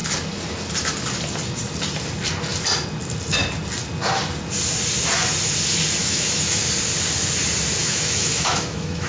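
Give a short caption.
Handling of a dog bootie being fitted onto a dog's front paw: light clicks and rustles of the bootie and its strap.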